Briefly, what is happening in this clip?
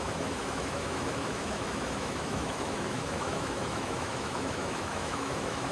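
Small waterfall pouring into a shallow rock pool: a steady rush and splash of falling water.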